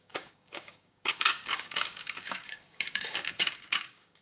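Small hard objects clicking and clattering in quick irregular succession as a gel paint tube and a palette are handled, most of it from about a second in.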